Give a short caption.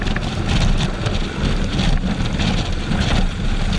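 Sikorsky CH-53 heavy-lift helicopter hovering low overhead, its rotor downwash buffeting the microphone in gusts over the heavy noise of the rotors and engines.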